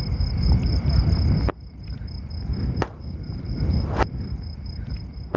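Crickets chirping steadily in a night field while wind rumbles on the microphone, the rumble dropping away about one and a half seconds in. Three sharp cracks follow, a little over a second apart, the second with a brief rising whoosh just before it.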